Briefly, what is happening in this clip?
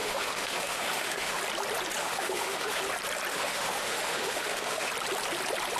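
Steady rush of flowing water: an even hiss with no pitch and no rhythm.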